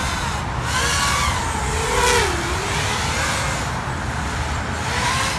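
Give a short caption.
A small QAV210 FPV racing quadcopter, with 2204 2300Kv brushless motors and 5045 props, flying overhead. Its motors give a fairly faint whine whose pitch rises and falls as the throttle changes, over a low steady rumble.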